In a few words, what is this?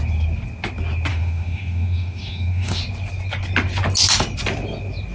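clicker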